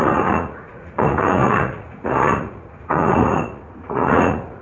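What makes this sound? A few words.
wall scraping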